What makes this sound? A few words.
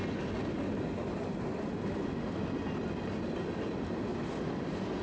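freight train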